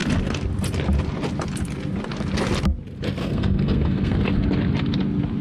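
Footsteps crunching on gravel, uneven and crackly, over a steady low hum.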